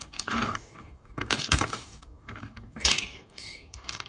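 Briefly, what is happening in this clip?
Plastic LEGO bricks being handled and pressed onto a baseplate: irregular sharp clicks and taps of plastic on plastic.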